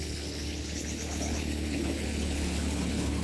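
A motor vehicle's engine running steadily and growing louder as it approaches, loudest near the end.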